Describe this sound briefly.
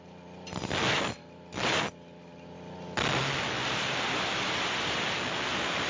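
Steel brush cutter blade being sharpened against an abrasive grinding disc driven by a running brush cutter engine: a loud, steady grinding over the engine's drone.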